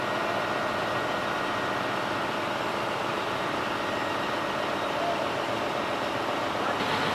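Steady machinery noise of a ship's engine room, where a diesel generator is running: an even drone with faint steady tones and no distinct knocks.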